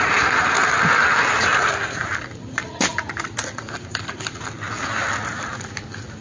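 Small plastic toy wheels rolling and scraping over rough concrete, then a run of light plastic clicks and taps as the toy auto rickshaw is handled and set down.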